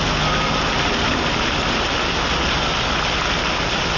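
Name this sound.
fountain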